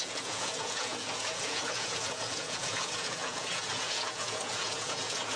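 Yanmar tractor running steadily under load, driving a rotary trenching cutter through stony soil. Dirt and broken rock pour out of the discharge chute in a continuous rush.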